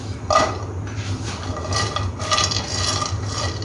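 A small steel bowl clinks twice against a non-stick kadhai as chopped cashews, almonds and raisins are tipped into ghee. Then come soft scrapes as a silicone spatula stirs the nuts around the pan.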